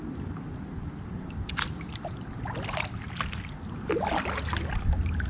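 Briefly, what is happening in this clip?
Kayak paddle strokes, the blades splashing and dripping in the water at an uneven pace.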